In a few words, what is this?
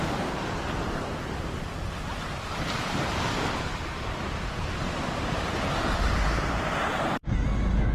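ocean waves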